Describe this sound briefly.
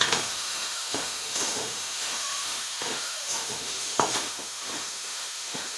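Minced chicken sizzling in a metal pan while a wooden spatula stirs in freshly added spice powders, with repeated scrapes and knocks against the pan.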